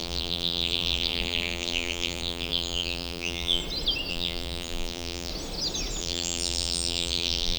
Unnamed Road, Slovakia - Mountain Meadow in High Tatras
Mountain meadow in summer. Surrounded by coniferous forest, altitude approx. 1400 meters.